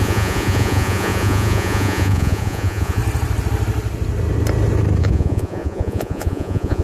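Automatic scooter running steadily on a sandy dirt track, its engine mixed with a low wind rumble. About five seconds in, the sound changes to a faster pulsing with a few sharp clicks.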